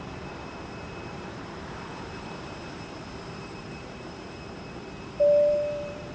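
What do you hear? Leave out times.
Steady roar of jet aircraft engines with a faint high whine.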